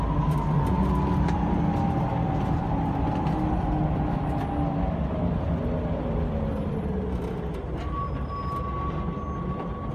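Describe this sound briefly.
Scania L94 bus engine and drivetrain heard from inside the passenger cabin on the move, with a steady low running noise and road rumble.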